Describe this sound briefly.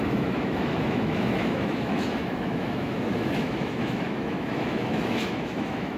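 R32 subway train pulling out of the station past the platform: a loud, steady rumble of motors and steel wheels on rail, with scattered sharp clicks from the wheels crossing rail joints.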